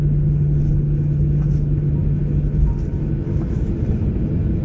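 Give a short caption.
Jet airliner cabin noise while taxiing after landing: a steady low rumble of the engines at taxi power and the wheels on the apron.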